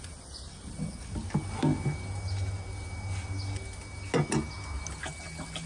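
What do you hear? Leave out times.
A few sharp knocks over a low steady hum.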